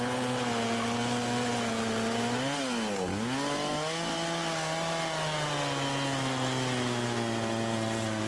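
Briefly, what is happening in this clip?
Echo CS-670 two-stroke chainsaw cutting through a dead log at full throttle.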